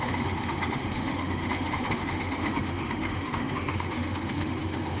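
Engines of farm machinery, a rice combine harvester and a tractor, running steadily with an even low drone.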